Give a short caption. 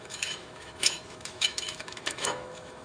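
Steel picks clicking and scraping against the greasy metal parts of a Ford Dana 44 automatic locking hub as the hub assembly is worked out. Light scattered clicks.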